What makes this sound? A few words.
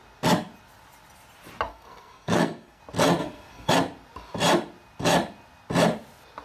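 rasp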